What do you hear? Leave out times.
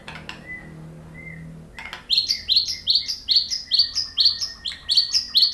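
White-rumped shama (murai batu) singing.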